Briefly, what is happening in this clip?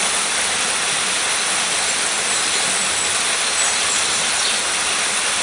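Steady rushing water with no rise and fall, with a few faint bird chirps here and there.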